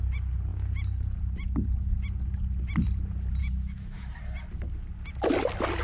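A hooked bull redfish thrashing and splashing at the surface beside a kayak about five and a half seconds in, a short loud splash that is the loudest sound. Before it there is a steady low hum and a run of faint, evenly spaced chirps, about three a second, that fade out.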